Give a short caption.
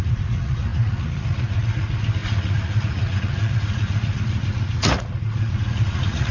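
1966 Chevrolet Impala's engine idling steadily with a deep exhaust note.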